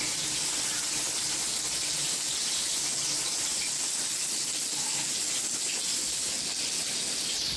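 Hot oil sizzling steadily as Bombay duck (bombil) fish deep-fry in a kadai: an even, unbroken hiss.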